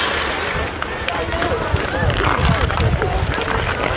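Outdoor ice hockey in play: skate blades scraping the ice in short rushes and a few sharp clicks of sticks on the puck, with spectators chattering indistinctly and a low rumble of wind on the microphone.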